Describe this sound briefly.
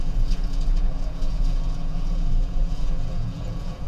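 Engines of slow-moving vehicles, a small tractor pulling a rotary mower just ahead of a pickup truck.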